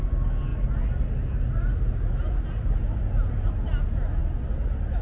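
Busy city street: a steady low rumble of car traffic passing close by, with scattered voices of people talking on the sidewalk.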